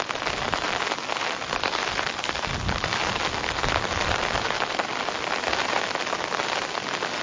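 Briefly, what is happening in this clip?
Typhoon rain falling steadily and hard on a wet wooden boardwalk and pond, with a few short low gusts of wind on the microphone.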